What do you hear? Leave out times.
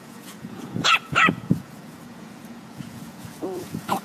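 Small dog barking during play: quick high-pitched yaps in clusters of three to six, with short pauses between the clusters.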